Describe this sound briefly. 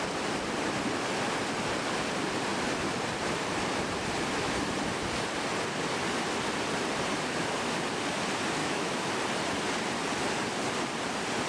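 Rocky jungle river rushing over boulders in white-water rapids: a steady, continuous roar of water.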